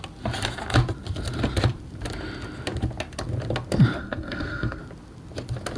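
Irregular small plastic clicks and taps from a plastic action figure being handled and its boots pressed onto a plastic display base, with one sharper click about a second in.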